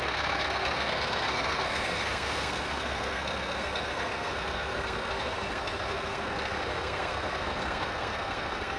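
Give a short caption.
Scania R560 tipper truck's V8 diesel engine running steadily while the hydraulically raised tipper body is lowered.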